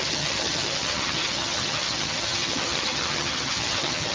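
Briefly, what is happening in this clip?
Waterfall's falling water rushing steadily, an even hiss that does not change.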